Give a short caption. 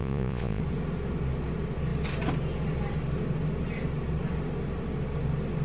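A steady low rumbling drone, with two brief sharp smacks of eating.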